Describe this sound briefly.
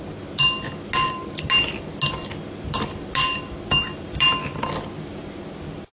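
Metal spoon clinking against a glass mixing bowl while stirring a thin sauce: about a dozen irregular strikes, each leaving a short glassy ring.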